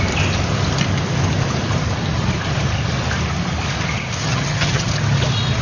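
Small stream of muddy water flowing over rocks and debris: a steady rushing.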